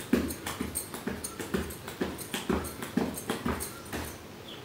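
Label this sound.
footsteps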